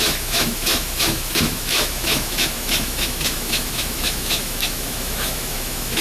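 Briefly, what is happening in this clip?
Crumpled plastic wrap dabbed repeatedly against a painted canvas board.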